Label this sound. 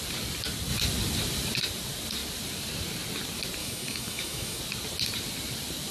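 lock pick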